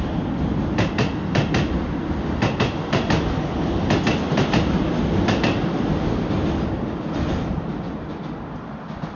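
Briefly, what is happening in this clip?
Keisei electric trains passing through a station one after another, wheels clattering over the rail joints.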